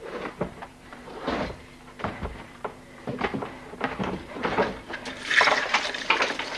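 Gold coins clinking and shifting in irregular bursts as a hand rummages through them in a wooden chest, loudest about five and a half seconds in.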